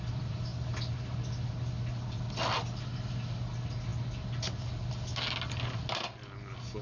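Small hard fly-tying tools and materials handled on the bench over a steady low hum: a sharp clink about two seconds in, then a longer rustle and a click near the end.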